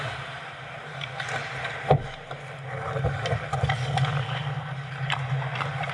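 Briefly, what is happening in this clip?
Ice hockey play around the goal: skate blades scraping and cutting on the ice with sticks clicking and clattering, over a steady low hum.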